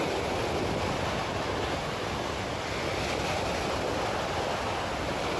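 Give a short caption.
Sea waves breaking and washing up a sandy, rocky shore.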